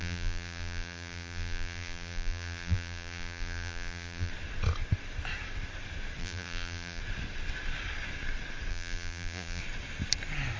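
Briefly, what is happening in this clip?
Mountain bike rolling along a dirt trail, heard through a handlebar-mounted camera: a steady rush of tyre and wind noise with frequent irregular low knocks as the bike jolts over bumps.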